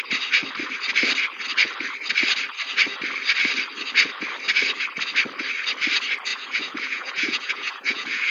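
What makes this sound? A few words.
footsteps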